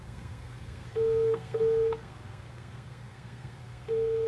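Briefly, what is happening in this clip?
British telephone ringback tone heard over the phone line.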